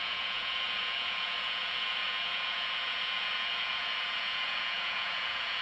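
Märklin model electric locomotives hauling a heavy model ore train slowly along the track: a steady, hissy whirr of small locomotive motors and metal wheels running on the rails.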